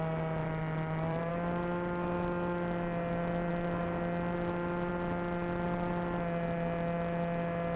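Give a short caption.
Brushless electric motor and propeller of a Wing Wing Z84 flying wing (Turnigy 2826 2200kv motor) whining steadily in flight, its pitch stepping up a few times with throttle changes. Three short clicks are heard.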